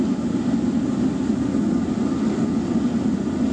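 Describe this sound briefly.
Waste-oil burner firing a furnace made from an old oil drum, running with a steady, low rushing sound that does not change.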